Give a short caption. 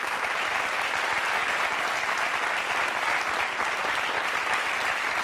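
Large studio audience applauding, steady clapping at an even level.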